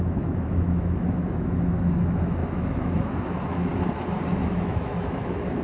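Chiltern Railways Class 168 Turbostar diesel multiple unit pulling out past the platform, its underfloor diesel engines giving a steady drone over the rumble of the train.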